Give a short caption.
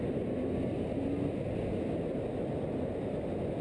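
Wind buffeting an onboard camera on a sport motorcycle at track speed, over the engine's running note.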